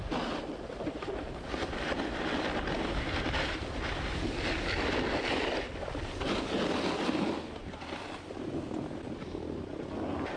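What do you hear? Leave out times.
Skis scraping and hissing over hard-packed artificial snow in repeated swells, as with each turn, under a steady low rumble of wind buffeting the action camera's microphone during a downhill run.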